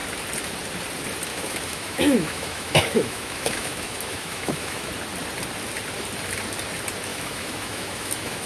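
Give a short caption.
Steady heavy rain falling on a wet wooden deck and the trees around it.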